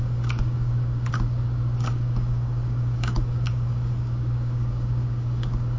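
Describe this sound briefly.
Scattered clicks from a computer mouse and keyboard at irregular intervals, some in quick pairs, over a steady low hum.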